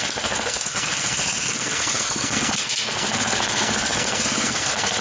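Airsoft guns firing on full auto: a rapid, continuous rattle in long bursts, broken briefly about a second in and again near three seconds in.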